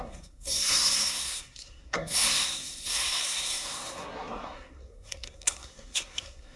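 Water heater temperature-and-pressure relief valve opened by hand, hissing in two bursts as air and water rush out through it into the discharge line, purging air from the newly filled tank. A few faint clicks follow near the end.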